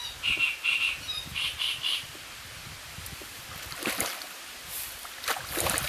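A bird gives a quick run of short, high squawking calls in the first half. Later a hooked common carp (sazan) thrashes and splashes at the surface beside the boat, twice, the second and loudest time near the end.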